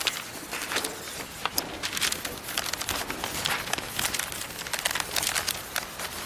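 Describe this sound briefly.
Drawing on paper: a drawing tool scratching and rubbing across the sheet, with paper rustling, giving a dense run of scratchy crackles.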